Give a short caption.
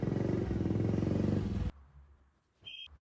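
Custom Yamaha Grand Majesty 250's single-cylinder engine running through an aftermarket DEVIL muffler with a deep exhaust note.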